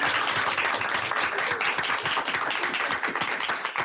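A group of people clapping and applauding, with a short wavering whistle at the very start.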